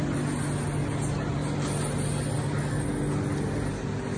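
A steady low mechanical drone with a constant hum beneath an even background noise.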